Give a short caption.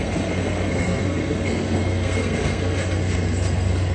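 A Caltrain diesel-hauled train approaching and passing.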